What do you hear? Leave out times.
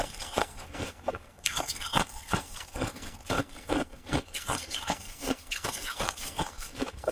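Close-miked crunching of shaved ice and blue ice chunks being bitten and chewed: a dense, irregular run of crisp crackles and clicks, with a spoon scraping through the shaved ice.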